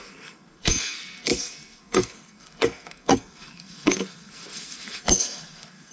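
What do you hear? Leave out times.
Axe chopping the small branches and branch stubs off a wooden pole.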